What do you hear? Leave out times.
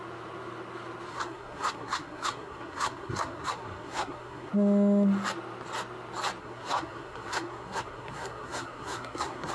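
Painting knife scraping and tapping on a canvas while shaping mountains in oil paint.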